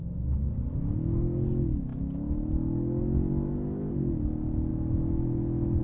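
A 2017 Ford Fusion Sport's twin-turbo V6 accelerating hard through the gears. Engine pitch rises, falls sharply at the automatic transmission's upshifts about 1.5 and 4.2 seconds in, then holds steady.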